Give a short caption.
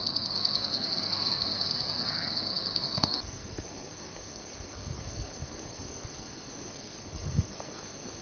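Evening insect chorus.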